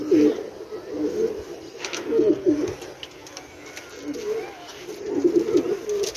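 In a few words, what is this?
pigeon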